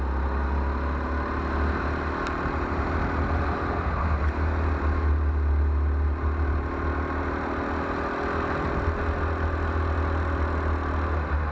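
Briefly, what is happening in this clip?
Go-kart engine running hard on track, seen from onboard.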